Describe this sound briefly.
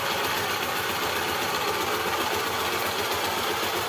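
Walk-behind power tiller's single-cylinder diesel engine running steadily at a constant level while the tiller is driven along.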